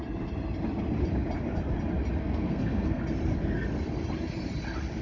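Freight train of loaded military flatcars rolling past at close range: steady wheel-on-rail noise.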